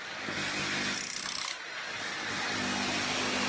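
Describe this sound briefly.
Electric chipping hammer fitted with a vacuum dust shroud, chipping up floor tile at a turned-down hammer speed. The speed is lowered so that neighbouring loose tiles don't vibrate.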